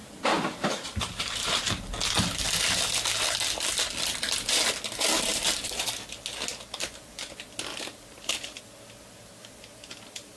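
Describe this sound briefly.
Foil card-pack wrappers crinkling and tearing as Bowman baseball packs are handled and ripped open, with sharp clicks and crackles among the rustling.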